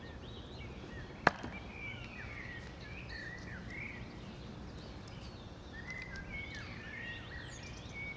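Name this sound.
throwing knife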